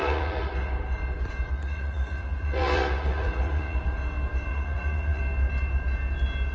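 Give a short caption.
Freight locomotive air horn sounding for a grade crossing.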